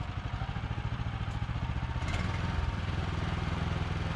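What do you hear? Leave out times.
Wood-Mizer LX25 sawmill's engine running steadily.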